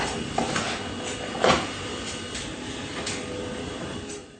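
Containers knocking lightly against a kitchen wall-cupboard shelf as they are put away, a few scattered taps, then a cupboard door shutting with a dull thump near the end.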